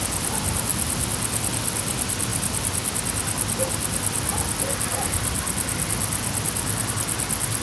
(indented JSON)
{
  "title": "Poznan, Morasko, field road - panned crickets",
  "date": "2013-07-05 16:25:00",
  "description": "crickets on both sides of the field road make a great panned chirp, oscillating in unison. Headphones suggested for this one.",
  "latitude": "52.47",
  "longitude": "16.90",
  "altitude": "101",
  "timezone": "Europe/Warsaw"
}